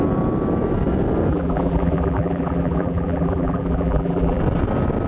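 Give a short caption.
Honda Hornet 600's inline-four engine running steadily at highway speed, heard from a camera mounted on the motorcycle, under heavy wind noise on the microphone. The engine note drifts a little up and down as the throttle changes.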